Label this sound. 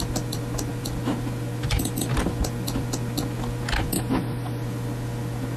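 mouse and keyboard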